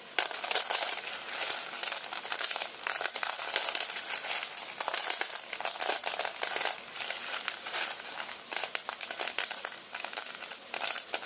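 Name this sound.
slate pencils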